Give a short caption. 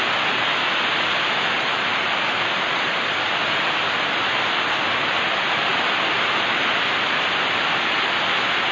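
Heavy rain pouring down steadily, an even hiss of a downpour on the yard and roofs that does not change.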